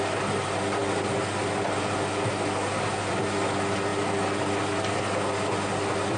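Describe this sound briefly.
AEG Lavamat Protex L72475FL front-loading washing machine tumbling a wet load. The drum motor hums steadily under the sloshing and soft thudding of laundry and water in the turning drum. The sound grows louder and quieter in turns as the drum slows and turns again.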